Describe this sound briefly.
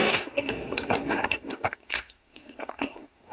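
Close-miked mukbang eating.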